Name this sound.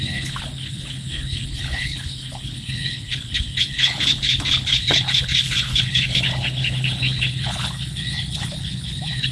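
frogs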